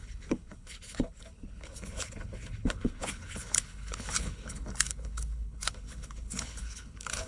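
Hands tucking taped car wiring in behind an interior panel: scattered clicks, rustling and scraping of wires and plastic, over a steady low rumble.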